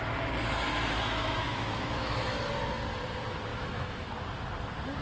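Steady rushing road and wind noise from riding along a concrete road on a bicycle, with a low rumble that swells about half a second in.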